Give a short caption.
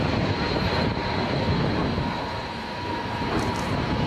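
Jet engines of a Xian H-6K bomber running loud on the airfield.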